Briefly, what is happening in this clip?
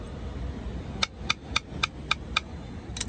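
Toy gumball machine's coin-and-crank mechanism clicking as it is worked by hand.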